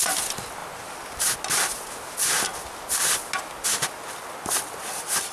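Footsteps on dry forest ground: about ten short, uneven steps.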